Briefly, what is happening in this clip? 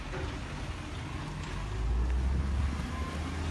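Recycling garbage truck's engine running.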